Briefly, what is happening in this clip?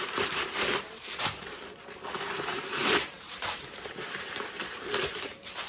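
A leather Coach Swinger bag being opened by hand and its paper stuffing pulled out.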